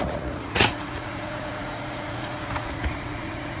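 Handling noise of DVD cases: a knock about a second in and a few small clicks, over a steady low hum.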